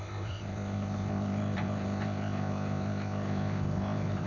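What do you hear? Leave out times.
A steady machine hum at an unchanging pitch, with a couple of faint ticks.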